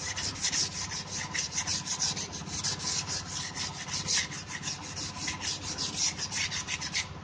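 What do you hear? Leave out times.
Hand-held sandpaper rubbed back and forth along a split bamboo slat in quick, even strokes, smoothing its sharp edges before painting.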